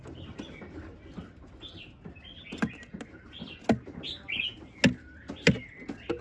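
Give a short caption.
Chinese hwamei moving about a wooden-floored box, making sharp knocks at irregular intervals as it hops and lands, with short high bird chirps in between.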